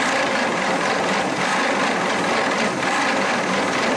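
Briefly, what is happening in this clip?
Starter cranking a Chrysler industrial 218 flathead six over steadily without it catching; the engine has sat for decades and is low on compression.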